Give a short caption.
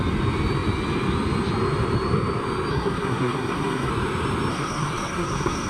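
Small gas-turbine engine (Jakadowski Pro X) of a large scale model EC-145 helicopter spooling up during start-up: a thin high whine rising steadily in pitch over a dense rushing, rumbling noise.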